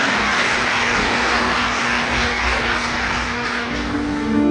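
Audience applauding, easing off near the end as the band's first held notes come in.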